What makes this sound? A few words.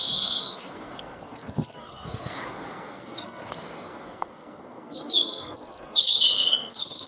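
bird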